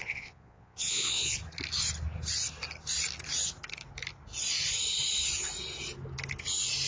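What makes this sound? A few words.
spray can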